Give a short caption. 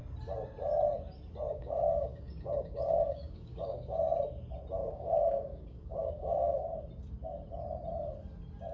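Spotted dove cooing.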